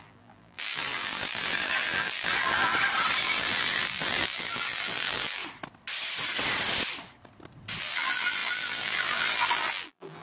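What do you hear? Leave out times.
A hand-held power tool worked against an aluminium fuel tank, giving a steady hiss that starts and stops abruptly in four bursts.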